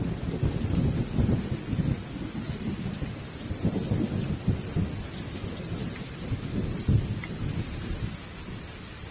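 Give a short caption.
Steady rain falling on leaves and brick.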